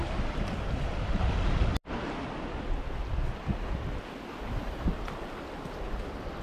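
Wind buffeting the microphone over the steady rush of a fast-flowing river. The sound cuts out for an instant about two seconds in, then resumes a little quieter.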